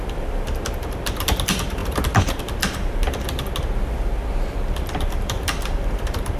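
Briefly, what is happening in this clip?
Typing on a computer keyboard: a long run of quick, faint keystrokes.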